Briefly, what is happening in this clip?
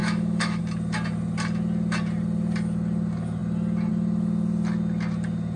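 Log truck's diesel engine running steadily to drive the knuckle-boom loader's hydraulics, its note dipping and recovering as the boom takes the load.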